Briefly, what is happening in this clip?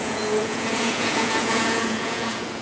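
Norfolk Southern double-stack container train rolling past: a steady, dense rumble of freight car wheels on the rails that holds level throughout.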